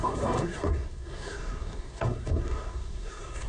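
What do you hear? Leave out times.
Handling sounds of a nylon tie-down strap and its buckle being threaded and pulled tight: scattered rustles and a few sharp clicks over a steady low rumble.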